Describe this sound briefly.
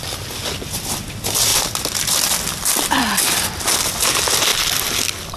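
Footsteps crunching and rustling over the woodland floor as a person walks up, an irregular string of crackles.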